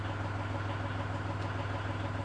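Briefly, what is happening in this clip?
Kubota L3560 tractor's diesel engine idling steadily, with a few faint clicks over it.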